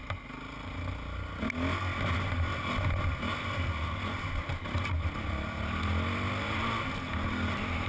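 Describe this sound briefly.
Single-cylinder four-stroke Honda CRF dirt bike engine running under a helmet camera as the bike pulls away and climbs over rock.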